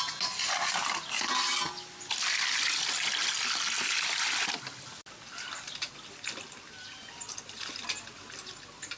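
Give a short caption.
Water sloshing and splashing in a stainless-steel bowl as raw chicken drumsticks and eggs are washed by hand. It comes in several stretches separated by abrupt breaks.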